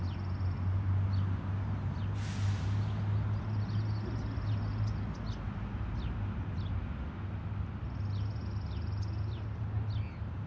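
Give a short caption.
Small birds chirping over a steady low city traffic hum.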